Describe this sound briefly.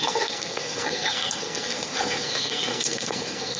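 Birds calling outdoors.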